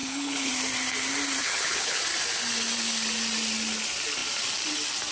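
Ribeye steaks frying in butter in a cast-iron skillet: a steady sizzle, a little louder for a few seconds in the middle.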